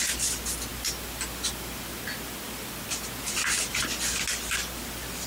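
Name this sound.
trading cards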